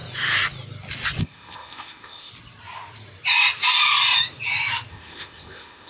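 A rooster crowing once, a call of about a second starting about three and a half seconds in and the loudest thing here. A short dull thump comes a little after one second.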